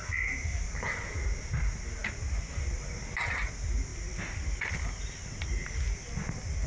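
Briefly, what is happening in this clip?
A small open wood fire crackling, with scattered sharp pops and clicks, over a steady high insect drone and short repeated chirps.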